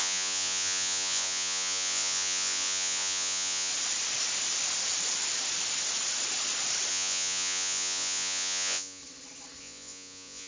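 Compressed-air spray gun hissing steadily as it sprays engine coating into an engine bay, cutting off suddenly about eight and a half seconds in. A quieter low steady hum remains after it stops.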